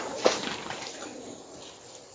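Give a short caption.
A hooked fish splashing at the water's surface as it is pulled in.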